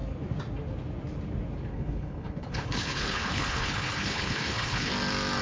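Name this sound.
power tool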